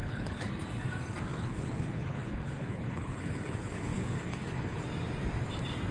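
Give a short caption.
Wind rumbling on the microphone, a steady low buffeting, with a few faint knocks.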